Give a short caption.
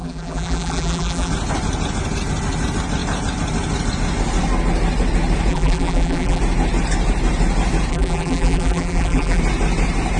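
A vehicle engine idling steadily.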